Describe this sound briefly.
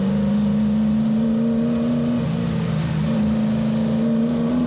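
Late model race car's V8 engine running hard at speed, its note climbing in long glides and dropping back several times as the throttle is worked on and off. The sound is heard from a camera mounted by the right-front wheel.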